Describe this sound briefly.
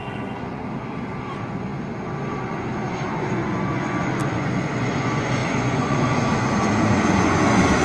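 Twin-turboprop airliner flying low on landing approach with its gear down.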